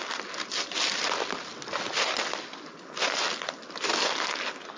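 Footsteps walking over forest-floor litter, about one step a second, each step crunching, with sharp snaps of small dry branches breaking underfoot.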